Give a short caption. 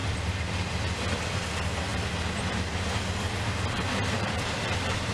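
CSX intermodal freight train's well cars with double-stacked containers rolling past: a loud, steady rumble of steel wheels on the rails that goes on without a break.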